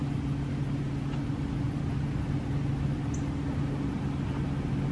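A steady low hum from a running machine, with a brief faint high chirp about three seconds in.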